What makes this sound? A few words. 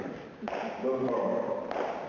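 hand clap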